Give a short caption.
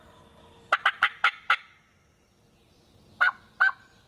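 Wild turkey gobbler calling: about a dozen short bursts of sharp, rapidly repeated rattling notes, spread irregularly over the whole stretch.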